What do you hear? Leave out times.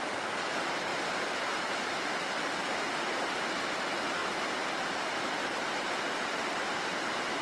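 Muddy floodwater rushing over a washed-out road and pouring down its broken edge into a gully, a steady continuous rush of water.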